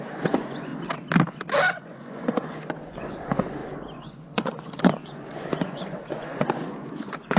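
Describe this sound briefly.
Skateboard wheels rolling over concrete, with many sharp clacks and knocks from the board and trucks as it is popped, turned and landed on a concrete bank.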